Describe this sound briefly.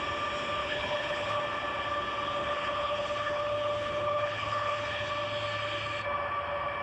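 Turbofan engines of a large four-engined military jet transport running as it taxis: a loud, steady multi-pitched jet whine over a rushing noise.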